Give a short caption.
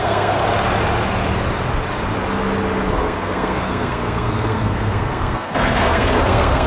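Classic cars driving past one after another, their engines running and rising and falling in pitch as they pull away and pass. The sound changes abruptly several times as one short clip follows another.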